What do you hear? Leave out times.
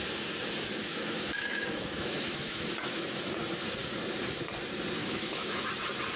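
Beef and red onion stir-frying in a very hot wok: steady sizzling, with a wooden spatula stirring and scraping against the metal in many small clicks and knocks.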